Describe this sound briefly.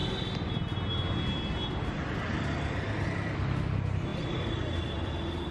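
Steady street traffic noise: a dense low rumble of passing vehicles.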